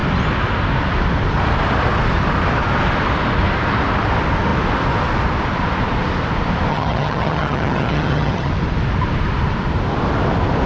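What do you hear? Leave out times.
Steady wind rumble on the microphone with the rolling noise of a bike ride.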